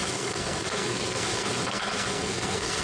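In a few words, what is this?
frying food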